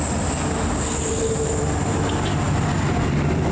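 Road traffic passing close on a highway: a truck, cars and a coach bus going by, with a steady low engine rumble and tyre noise. A thin, high-pitched whine holds steady throughout.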